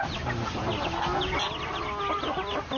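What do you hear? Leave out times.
Ducklings peeping.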